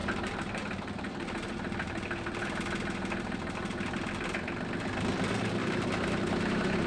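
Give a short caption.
Freshly installed Northern Lights 9 kW three-cylinder marine diesel generator running steadily just after starting, with a fast, even diesel clatter.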